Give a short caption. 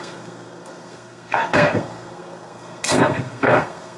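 Irregular handling noises from hair styling on a mannequin head: scattered clicks and knocks with short brushing sweeps.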